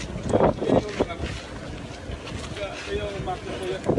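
Wind gusting on the phone's microphone, a low rumbling buffet loudest in the first second, with a faint voice speaking underneath.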